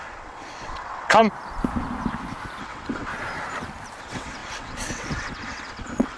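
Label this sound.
dog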